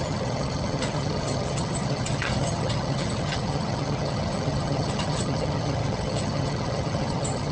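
Heavy steel flail chains clinking several times in short, sharp knocks as they are handled and hung on a flail drum, over a steady engine drone.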